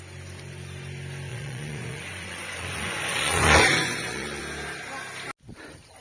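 A motor vehicle passing on the road: a steady engine hum that builds into a loud rush of engine and tyre noise about three and a half seconds in, then fades and cuts off abruptly near the end.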